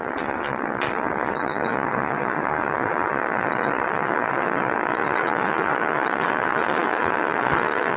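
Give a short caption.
AC/DC ceiling fan giving short high beeps as its remote's buttons are pressed, about a dozen in all.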